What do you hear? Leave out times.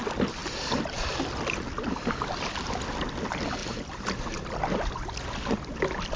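Kayak paddle strokes: water splashing and dripping from the paddle blades as they dip into choppy lake water, irregular little splashes over a steady wash of water and wind.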